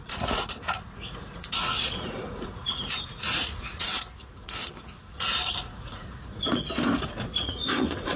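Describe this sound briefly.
Nylon cable tie being pulled tight, its teeth ratcheting through the lock in irregular bursts of quick clicks.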